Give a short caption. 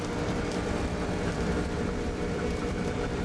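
Airbus A300 jet engines at takeoff power heard from inside the cockpit: a loud, steady noise with a deep rumble and a constant hum.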